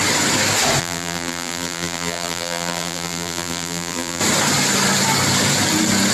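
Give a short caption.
Potato and tomato masala sizzling and bubbling in an aluminium pot on a high flame, being fried down until the oil separates.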